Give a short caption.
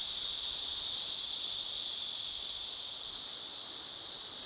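Cicadas calling in chorus: a loud, steady, high buzzing hiss.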